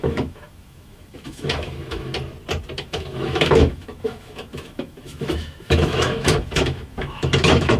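Wooden drawer being slid in and out on its metal drawer runners while it is fitted to the workbench, with scraping and a string of wood and metal knocks and clicks. The loudest knock comes about three and a half seconds in, and the knocking picks up again about five and a half seconds in.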